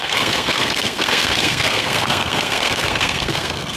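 Crispy french fries pouring from a paper bag onto a heap on a metal tray: a dense, continuous patter of many small clatters, like rain, with the paper bag rustling.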